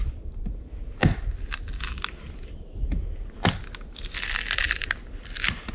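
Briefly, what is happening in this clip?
Hatchet chopping into the side of a short upright log round, cutting slits and notches for a Swedish fire torch.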